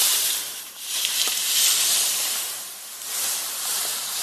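A steady hissing, rustling noise that swells and fades three times, with a few faint ticks.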